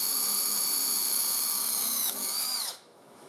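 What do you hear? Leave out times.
Cordless drill boring a 1/8-inch hole through a plastic fitting on a lawnmower handle.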